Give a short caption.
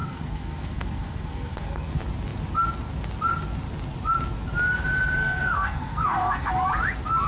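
Whistled calls.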